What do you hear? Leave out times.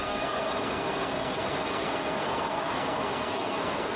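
A tram standing at a stop, its onboard equipment giving a steady, even noise with a faint high whine over street sound.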